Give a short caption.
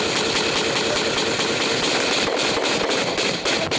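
Sustained automatic gunfire in a firefight.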